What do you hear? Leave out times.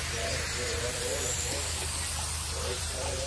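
Radio-controlled late-model race cars running laps, their motors giving a faint high whine that rises and falls, under talking voices and a steady low hum.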